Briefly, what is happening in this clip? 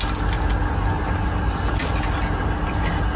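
Galvanised steel speargun shaft being handled and fitted into a Salvimar Wild Pro 50 speargun: light metallic clicks, rattles and scrapes.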